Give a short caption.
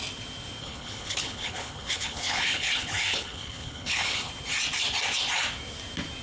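Cardstock pieces being handled and rubbed down: two stretches of paper rustling and rubbing.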